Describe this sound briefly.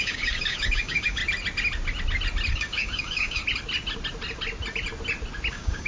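Eurasian oystercatchers giving a rapid, continuous series of shrill piping calls, several birds overlapping.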